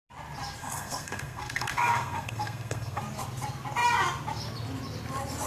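Chickens clucking, with two louder calls about one and a half and three and a half seconds in, over the short scraping clicks of a vegetable peeler stripping the skin from a wax gourd. A steady low hum runs underneath.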